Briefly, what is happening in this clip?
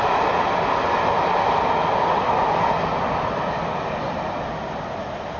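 Steam-hauled express passing.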